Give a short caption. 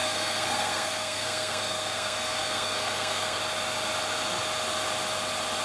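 Dyson DC11 canister vacuum running with a steady whine and rush of air drawn through its air-driven turbine floor head, whose brush bar turns only slowly: the head appears faulty.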